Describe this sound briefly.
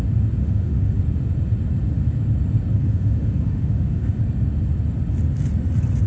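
Steady low rumble of jet airliner cabin noise, engines and rushing air, heard from inside the cabin on the approach to landing.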